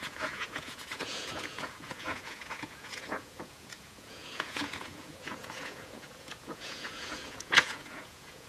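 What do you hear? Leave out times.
Paperback book being leafed through and handled: paper pages rustling on and off, with a few sharp clicks and taps.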